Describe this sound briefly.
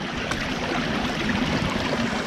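A small stream running steadily, with a few sharp pops from a wood fire burning close by.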